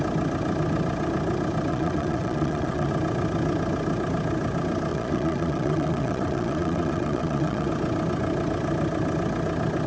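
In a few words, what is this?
car engine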